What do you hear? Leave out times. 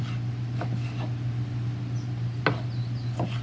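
Knife dicing a tomato on a wooden cutting board, the blade knocking the board now and then.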